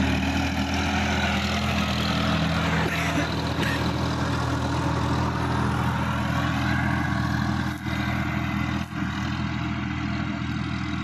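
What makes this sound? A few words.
tractor engine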